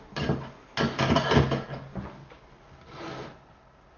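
Short scraping and rubbing sounds, as of objects being slid and handled on a wooden table: a brief one about half a second in, a longer run from about one to two seconds, and a fainter one around three seconds.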